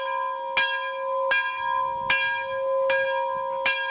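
A large temple bell struck over and over, about one stroke every three-quarters of a second, its ring hanging on between strokes.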